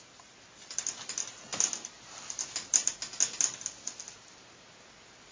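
Wire pet crate clicking and rattling as a kitten paws at the mesh: one sharp click at the start, then an irregular run of quick light taps and rattles from about half a second in until shortly before the end.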